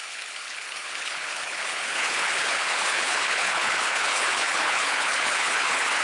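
Large crowd applauding, building up about one and a half seconds in and then holding steady.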